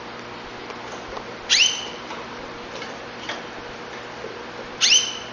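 Young white canary giving two short rising chirps about three seconds apart, with a few faint ticks of it moving about the wire cage.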